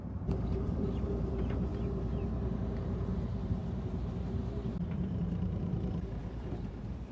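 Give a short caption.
Combine harvester running with a steady engine drone and a held hum.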